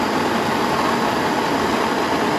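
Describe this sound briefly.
Turbotorch TX503 propane torch flame hissing steadily while heating an aluminum joint for brazing.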